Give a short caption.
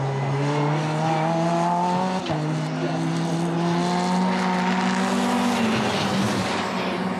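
Mitjet 2.0 race car's Renault 2.0-litre four-cylinder engine accelerating hard.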